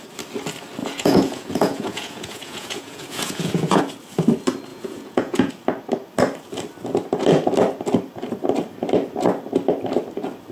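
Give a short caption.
Suitcase fabric liner rustling as hands work inside it, with irregular clicks and taps from the handle bracket and its screws being lined up and threaded.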